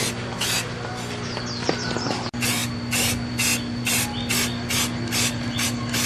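Aerosol spray-paint can hissing in short, quick bursts, about three a second, as paint is sprayed onto a diesel engine's cast-iron flywheel and pulley. A steady low hum runs underneath.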